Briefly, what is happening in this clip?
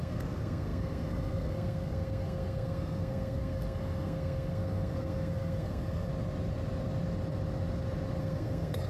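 Steady airliner cabin noise during descent: a low, even rush of jet engines and air flowing past the fuselage, with a constant mid-pitched tone running through it.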